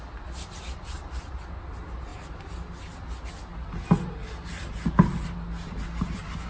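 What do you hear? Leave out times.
Floured hands rubbing together to clean sticky sablé dough off the palms and fingers, a steady soft dry rubbing.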